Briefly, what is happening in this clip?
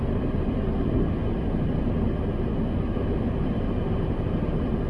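Steady low rumble and hiss heard inside a car's cabin, with a few faint steady high tones above it.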